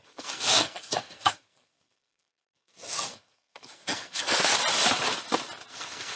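A nylon backpack being handled and closed up: fabric rustling and rasping in bursts, with a longer stretch of it in the second half.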